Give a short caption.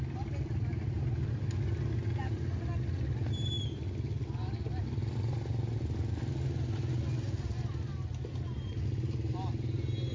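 A small motorcycle engine runs steadily with a low rumble, and distant voices chatter over it.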